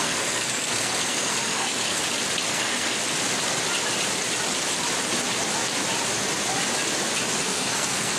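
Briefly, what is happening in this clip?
Heavy rain pouring down steadily, a dense, even hiss of rain on roofs, umbrellas and a flooded street, with no let-up.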